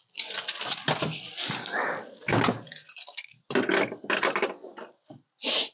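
Old carpet and padding being pulled up from the steel cab floor of a 1976 Ford pickup: irregular scraping, rustling and tearing, with a heavy thump about two seconds in.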